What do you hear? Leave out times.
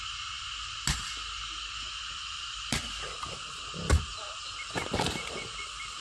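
A steady chorus of frogs and insects, broken by three sharp knocks, the third the loudest, and some softer rustling.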